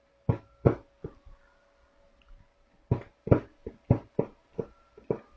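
Cutting plotter tool head being jogged in small steps to line up on a registration mark: about a dozen short clicks at uneven intervals, a few with a brief whine after them, over a faint steady hum.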